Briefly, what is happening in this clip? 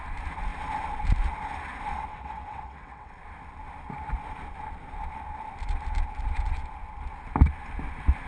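Mountain bike riding fast down rough singletrack: wind rumbles on the microphone while the tyres and frame rattle over loose stones, with sharp knocks from bumps. Over most of the ride a steady buzzing tone comes and goes.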